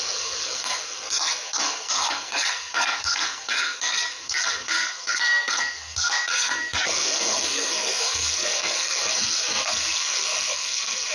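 A spoon scraping and knocking against a metal strainer, a run of clinks and scrapes about two a second for some six seconds, as a thick paste is emptied into the pot. Under it, a faint steady sizzle of masala frying in oil.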